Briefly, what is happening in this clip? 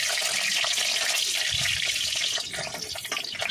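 Cabbage pakoras sizzling and crackling as they deep-fry in hot oil in a kadai, with a metal spatula turning them.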